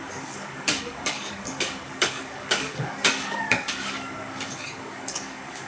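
Cutlery clinking against dishes: a quick series of about eight sharp clinks, a couple of them ringing briefly, then a few fainter ones near the end.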